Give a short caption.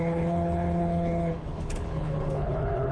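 Ford 1.7 Puma four-cylinder engine with a 4-2-1 manifold and Milltek decat exhaust, heard from inside the cabin under hard track driving.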